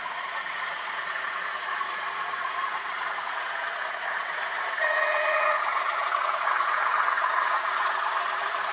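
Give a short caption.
OO gauge model trains running on the track: a steady whirring rattle of locomotive motors and wheels on rail, growing louder in the later part as a train passes close.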